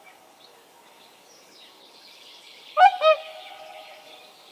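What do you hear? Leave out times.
Whooper swan calling.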